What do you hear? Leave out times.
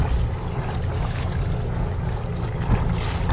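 Wind rushing steadily over the microphone on a sailboat's deck, a deep buffeting rumble, with a few brief knocks or flaps here and there.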